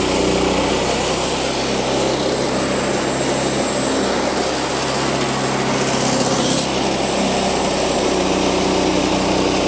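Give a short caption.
Wood-Mizer LX portable band sawmill cutting a log, its gas engine running steadily under load while the band blade saws through the wood.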